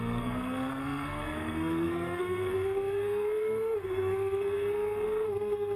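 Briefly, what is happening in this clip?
Sport motorcycle engine at full track speed, recorded onboard. Its note climbs and falls several times as the rider accelerates and eases off, with sudden breaks at gear changes, over a steady rush of wind and road noise.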